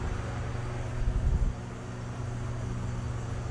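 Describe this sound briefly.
Steady mechanical hum of ventilation fans and electrical equipment, with a low steady tone under it.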